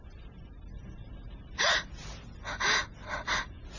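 A person gasping: one sharp breathy gasp about two seconds in, then three shorter gasping breaths.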